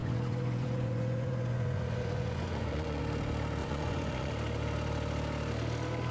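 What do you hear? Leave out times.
Kubota diesel engine of a Weedoo aquatic weed-clearing boat running steadily, driving the hydraulic pump that powers the boat, with small shifts in pitch now and then.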